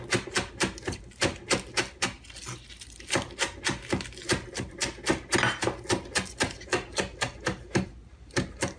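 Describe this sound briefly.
Knife finely chopping green onions on a cutting board.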